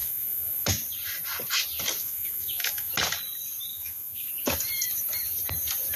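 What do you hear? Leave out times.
Irregular sharp snaps and cracks from cutting a bamboo shoot at the base of a bamboo clump, among dry bamboo leaves and sheaths, over a steady high-pitched hiss.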